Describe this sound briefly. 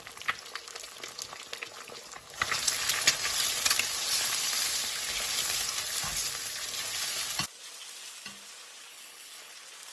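Eggs frying in hot oil in a nonstick pan.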